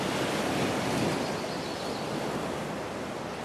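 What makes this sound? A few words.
water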